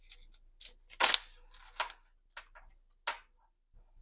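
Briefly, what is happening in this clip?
Tarot cards being handled: a string of sharp, irregular clicks and snaps, about ten in all.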